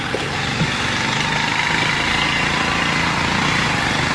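Steady, even hum of a running vehicle engine, with a couple of small ticks about a second in.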